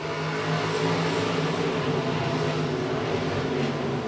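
A pack of IMCA stock cars' V8 engines running at speed around a dirt oval, a steady blended drone with no single car standing out.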